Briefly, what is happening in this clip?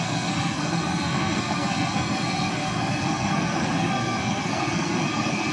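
Parked helicopter's turbine engine running at idle: a steady whine of several held tones over an even rushing noise.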